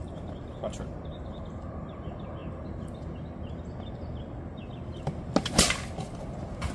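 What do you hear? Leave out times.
Two sling shots, each heard as a quick pair of sharp cracks with a short ring.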